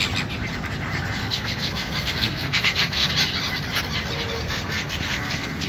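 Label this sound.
gull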